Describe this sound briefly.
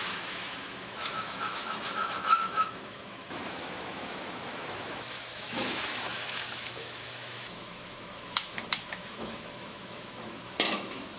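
Commercial kitchen work sounds in quick succession: a knife chopping onion on a plastic cutting board with rapid clicks.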